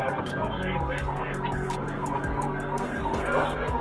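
Police car siren in fast yelp mode, heard from inside the pursuing police car: rapid rising-and-falling sweeps, about four a second, over a steady low hum from the car.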